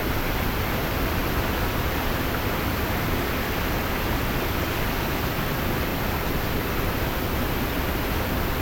Soundscapes > Urban
250811 05h04 Albi Passerelle du pont (behind an arch) - NT5-o
Subject : Date YMD : 2025 August 11 Early morning : Location : Albi 81000 Tarn Occitanie France. NT5 with a omni capsule (NT5-o). Weather : 24°c ish 60% humidity clear sky, little to no wind (said 10km/h, most locations I was was shielded) Processing : Trimmed and normalised in Audacity.
2025, 81000, Albi, August, bridge, City, Early-morning, France, FR-AV2, Mono, Night, NT5-o, NT5o, Occitanie, Omni, Rode, Single-mic-mono, Tarn, Tascam, water